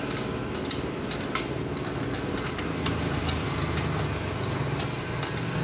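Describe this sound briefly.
Sharp metallic clicks and taps of a wrench on the motorcycle's rear-axle chain adjuster bolt as the chain slack is set, over the steady low hum of an engine running.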